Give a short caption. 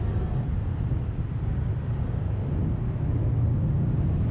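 Busy motor-scooter traffic heard from the back of a moving scooter: a steady, loud low rumble of engines and road noise. A few short horn beeps from nearby motorbikes sound now and then.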